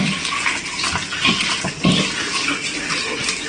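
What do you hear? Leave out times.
A hand squishing chicken pieces through thick, wet chicken-65 masala batter in a stainless steel bowl: faint, irregular wet squelches as the meat is turned and pressed into the paste.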